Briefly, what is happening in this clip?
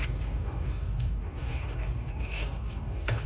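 Hands handling iPhone 11 packaging: the coiled charging cable, the paper inserts and the cardboard box tray. Faint paper rustles and scattered small taps and clicks, over a low steady hum.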